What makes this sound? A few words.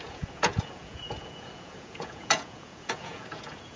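pasta packet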